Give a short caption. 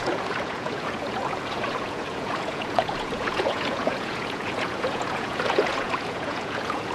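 A river flowing gently, with a steady, unbroken rush of water.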